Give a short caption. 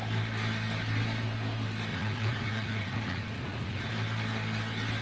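Portable cement mixer running steadily: a constant motor hum with an even noise from the turning drum over it.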